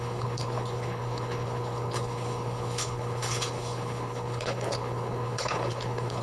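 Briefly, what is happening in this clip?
Scattered small metal clicks and taps as screws are backed out of an Autolite 1100 carburetor with a screwdriver and the screws and a diaphragm cover are handled and set down on the tray.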